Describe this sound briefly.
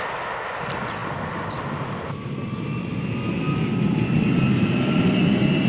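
AGC regional multiple unit passing close by with steady rolling noise.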